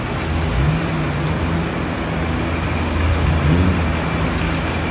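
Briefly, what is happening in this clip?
Gondola lift station machinery running with a steady low hum and a faint high whine.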